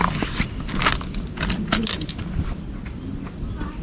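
Steady high-pitched chorus of insects, with a few scattered clicks and light scuffs in the first couple of seconds.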